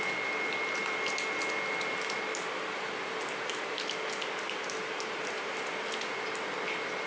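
A hand scraping and gathering coarse, moist horse gram chutney off a granite grinding stone (ammi): soft wet squishing with many small scattered clicks, over a faint steady whine in the background.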